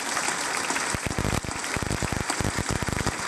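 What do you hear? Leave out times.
An audience applauding, a dense patter of many hands clapping.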